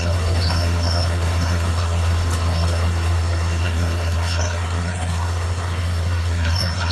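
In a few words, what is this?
bulldozer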